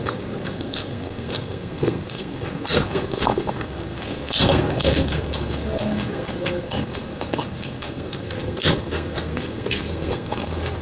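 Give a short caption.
Close-up eating sounds: about a dozen irregular crisp crunches and snaps as raw green chillies are broken by hand and bitten, with soft chewing between.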